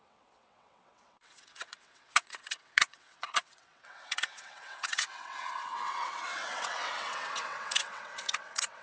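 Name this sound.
metal clamps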